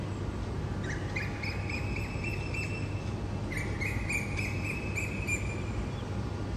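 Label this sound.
bird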